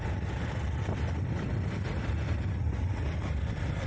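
Motorcycle running along a street, heard from the seat: steady engine and wind noise.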